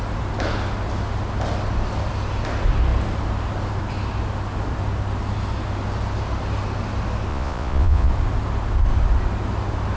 Salisbury, UK - 040 In the cloister
9 February